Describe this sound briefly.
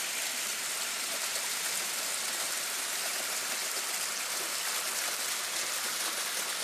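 Small waterfall with a modest flow, thin streams of water running down a steep rock face and splashing onto stones: a steady hiss of falling water.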